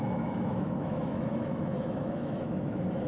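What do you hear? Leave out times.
Radio-controlled model tank running, a steady, unbroken mechanical rumble.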